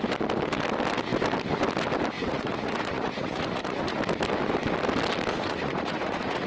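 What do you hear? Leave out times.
Moving passenger train heard from an open carriage window: wind rushing and buffeting the microphone over the steady rumble of the wheels on the track.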